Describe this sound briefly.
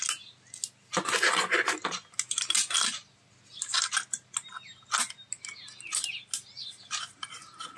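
Small metal parts and wiring being handled on an alternator while its voltage regulator is unscrewed and swapped with a screwdriver: irregular clicks, scrapes and rubbing.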